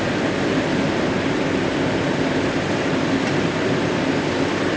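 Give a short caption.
Factory machinery running.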